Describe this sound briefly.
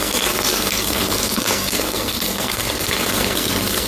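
Coated chicken pieces frying in oil in a nonstick pan.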